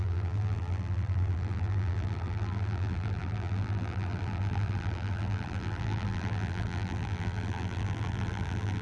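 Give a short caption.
Diesel engines of heavy earthmoving machinery, a bulldozer and a dump truck, running steadily with a loud low drone.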